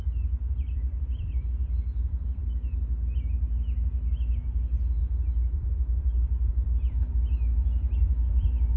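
Low, steady rumble of a CSX freight train's diesel locomotives still far off, slowly growing louder as the train approaches. A small bird chirps repeatedly over it.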